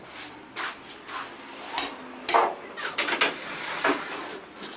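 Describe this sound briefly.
Wooden offcuts and boards being handled, stacked and set down, giving scattered sharp knocks and clacks of wood against wood and metal at irregular intervals.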